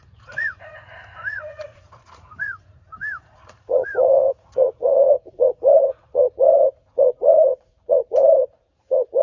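Spotted dove cooing: a rapid run of short, low coos, about two a second, starting about three and a half seconds in. Before it come a few short, high, rising-and-falling whistled notes about half a second apart.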